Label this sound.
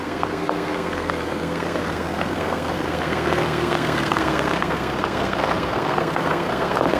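car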